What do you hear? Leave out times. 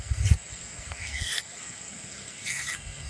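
A dog-grooming brush stroked through a dog's short coat: a few faint, short swishes.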